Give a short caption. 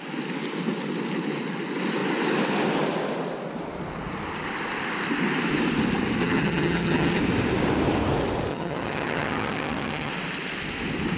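Rough sea breaking and washing up a shingle beach.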